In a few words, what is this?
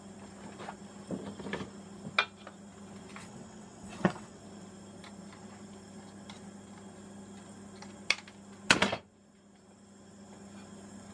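air blow gun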